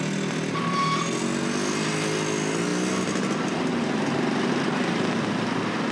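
Street traffic dominated by small motorcycle engines running close by, their pitch rising and falling as they pass between about a half and two and a half seconds in, with a short high beep about half a second in.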